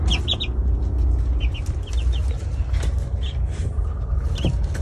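Young Silkie chickens chirping: short high peeps scattered throughout, several in quick runs of two or three, over a low rumble of the phone being handled.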